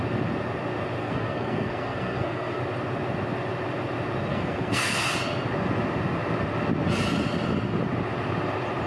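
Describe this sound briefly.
Tosa Kuroshio Railway 9640 series diesel railcar idling at the platform.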